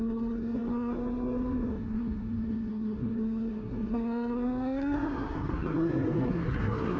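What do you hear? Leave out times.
Suzuki GSX-R sport bike's inline-four engine running hard on the road.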